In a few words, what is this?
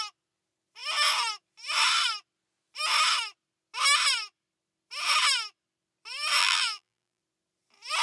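predator call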